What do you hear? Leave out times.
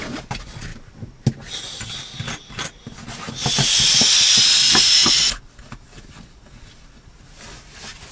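Fabric rustling and rubbing as bedding cloth is handled, folded and stuffed into a cushion cover, with scattered light knocks.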